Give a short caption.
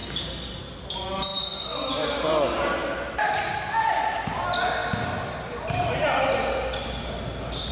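Basketball game in an echoing gym: a ball bouncing on the hardwood court among players' indistinct voices and shouts.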